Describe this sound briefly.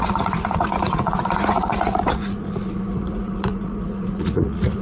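Bubbles gurgling as air is blown through a paper straw into a cup of green bubble-paint mix, thinned with a little extra water so it foams up. It comes as a rapid bubbling in two bouts.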